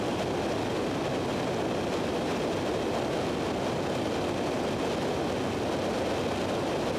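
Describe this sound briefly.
Skyranger microlight in flight, heard from on board: a steady drone of its engine mixed with rushing airflow, with a faint high whine riding on top.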